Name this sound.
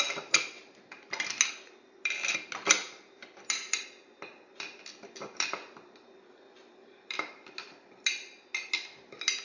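carburetor parts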